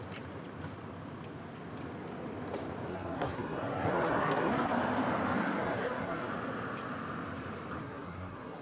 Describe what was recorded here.
Recordist: Liviu Ispas, Description: On a bench in front of the Healthcare Center on a sunny day. People, bikes, cars, motorcycles. Busy traffic and people talking. Recorded with ZOOM H2N Handy Recorder.